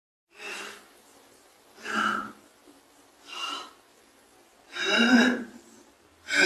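A young man breathing hard, in five separate loud breaths about a second and a half apart.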